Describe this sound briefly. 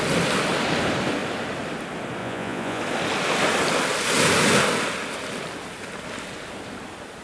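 Sea waves breaking and washing up the shore.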